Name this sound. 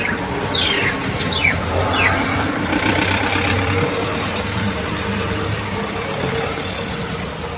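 car engine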